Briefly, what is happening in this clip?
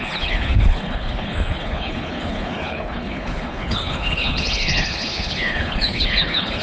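Several songbirds singing together.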